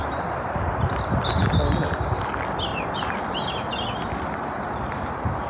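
Small birds chirping in short high twitters several times, over a steady low rush of wind outdoors by a pond.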